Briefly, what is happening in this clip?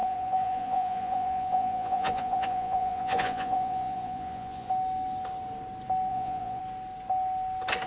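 Chevy Tahoe's dashboard warning chime ringing in the cab while the ignition key is cycled with the driver's door open.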